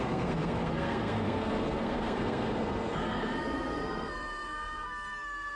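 Several T. rexes roaring together in one long, rough roar that slowly fades. From about halfway, the young green dinosaur joins in with a higher, steady cry that carries on over the fading roar.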